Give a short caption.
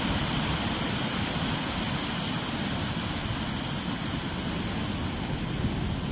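Low Atlantic surf breaking and washing up a flat sandy beach as a steady rushing noise.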